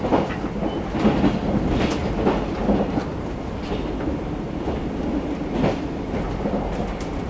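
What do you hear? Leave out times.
Running noise of a JR 381 series electric limited-express train heard inside the carriage: a steady rumble with many irregular sharp clacks of the wheels over rail joints.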